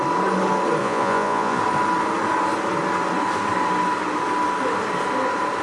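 O scale model passenger train running on two-rail track: a steady running noise with a thin, high, steady whine.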